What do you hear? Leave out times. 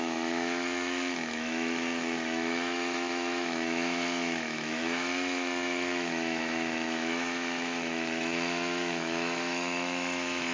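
Gasoline two-stroke engine of a large radio-control Yak 55 aerobatic plane in a prop-hang hover, buzzing steadily.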